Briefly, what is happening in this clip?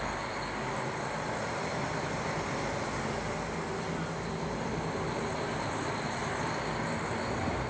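JR KiHa 261 series 1000 diesel multiple unit pulling away on its own engines.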